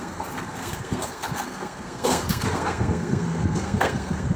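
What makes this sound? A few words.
hair dryer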